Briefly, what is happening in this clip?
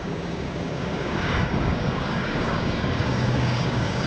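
Jet engines of an Airbus A330-200 on final approach with its landing gear down, passing low: a steady rumble of jet noise with a faint whine.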